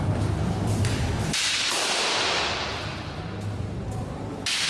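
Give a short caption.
Kendo practice.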